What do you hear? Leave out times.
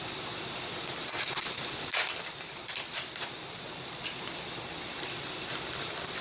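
Small clear plastic zip-lock bag being handled, with irregular crinkling and crackling.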